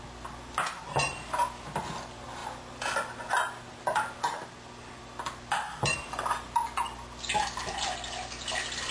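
Clinks and knocks of a metal can and container being handled. About seven seconds in, chicken stock starts pouring from the can into a mixing container in a steady stream.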